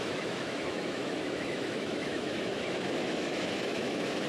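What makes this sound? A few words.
ocean waves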